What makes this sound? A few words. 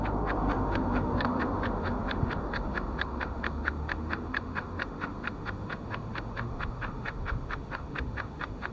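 ticking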